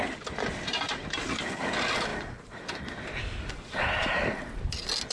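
Fishing reel being cranked while fighting a fish, giving a run of clicking and rubbing in uneven bursts.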